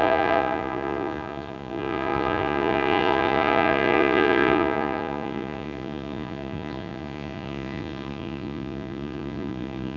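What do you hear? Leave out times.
Air horn of a GE C44-9W diesel locomotive blowing two long blasts as it approaches a grade crossing, part of the crossing warning signal.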